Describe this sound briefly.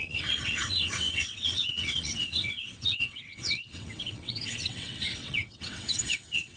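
Small songbirds chirping and twittering, many short high calls overlapping.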